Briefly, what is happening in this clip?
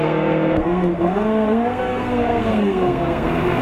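Rally car engines at high revs, accelerating hard past trackside and running through the gears, the pitch climbing and dropping again and again. The sound shifts abruptly several times as one car gives way to the next.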